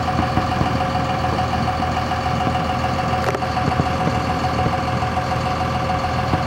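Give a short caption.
A steady mechanical hum made of several fixed tones.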